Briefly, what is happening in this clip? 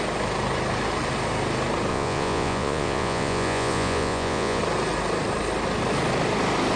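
Airbus H145 rescue helicopter running on its pad: loud, steady twin-turbine and rotor noise with a thin high turbine whine.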